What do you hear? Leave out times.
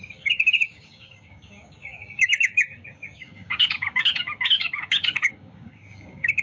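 Yellow-vented bulbul (trucukan) singing.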